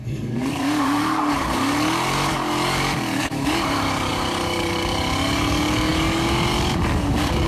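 A 1969 Mustang Fastback's 351 Windsor V8 with ported heads and an E303 cam, running hard on the road: it comes in about half a second in, the revs rise and fall, and through the second half they climb steadily under acceleration.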